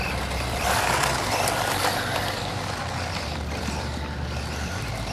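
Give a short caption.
Small brushless RC truck driving on an asphalt street: faint electric motor whine and tyre noise, over a steady low rumble.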